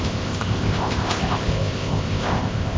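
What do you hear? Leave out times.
Supermarket ambience: a steady low hum from refrigerated display cases and store ventilation, with faint background voices.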